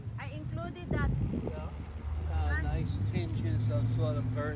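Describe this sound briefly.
City street traffic.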